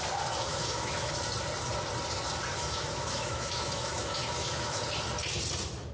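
Kitchen faucet running steadily while hands are washed under it, the water shutting off about five and a half seconds in. A short sharp sound follows just before the end.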